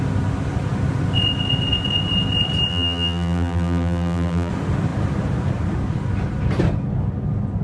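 Metro train car rumbling steadily, a deep even noise, with a single high steady tone held for about two seconds near the start.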